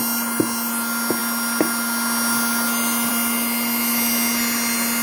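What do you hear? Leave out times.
Tiny handheld vacuum cleaner running with a steady motor hum while pencil shavings click and rattle as they are sucked into its clear plastic nozzle.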